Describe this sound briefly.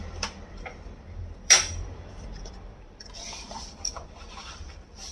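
A few light clicks and taps of kitchen items being handled.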